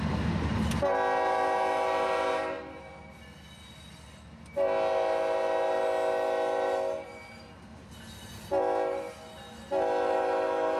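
Diesel freight locomotive's horn sounding a chord of several steady tones in the grade-crossing pattern: two long blasts, a short one, then a long one that is still going at the end. A loud, low locomotive rumble comes just before the first blast.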